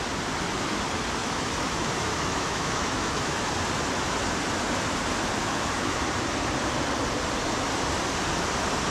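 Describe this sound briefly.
Whitewater mountain stream rushing over boulders.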